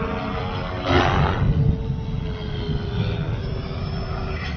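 Radio-controlled helicopter flying overhead: a steady, high rotor and motor whine with slowly shifting pitch, and a loud rushing whoosh about a second in.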